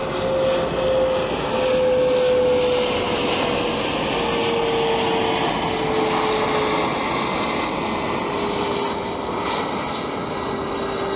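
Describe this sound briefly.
A passing vehicle.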